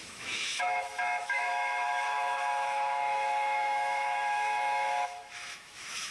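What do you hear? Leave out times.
Narrow-gauge steam locomotive starting off.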